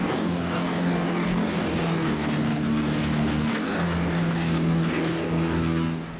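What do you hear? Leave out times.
Motorboat running fast with loud rushing spray and a steady low drone.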